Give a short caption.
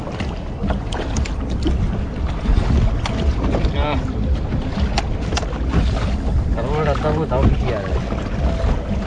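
Wind buffeting the microphone on a small open fishing boat at sea, a dense steady rumble, with water splashing about the hull.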